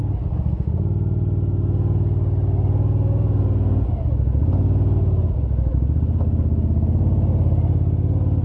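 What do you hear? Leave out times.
Can-Am Outlander 800 XT ATV's V-twin engine running through an HMF Swamp XL slip-on exhaust while riding.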